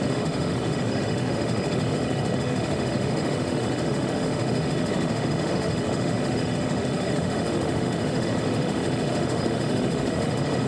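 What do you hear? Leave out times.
Helicopter in flight, heard from aboard: a steady, unchanging engine and rotor noise with several steady high whines layered over it.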